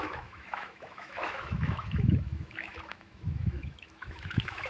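Water sloshing and splashing in a lined fish tank as people wade and work a net through it by hand, with a few low rumbling swells, the loudest about two seconds in.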